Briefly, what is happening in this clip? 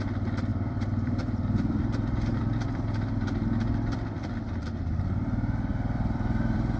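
A farm machine's engine running steadily.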